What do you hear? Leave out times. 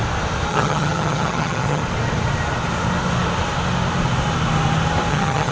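Vehicle horn honking at a mine site.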